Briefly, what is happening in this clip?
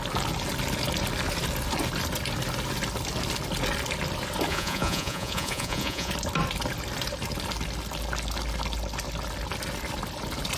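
Pot of bitterleaf soup boiling, a steady bubbling, stirred with a wooden spoon.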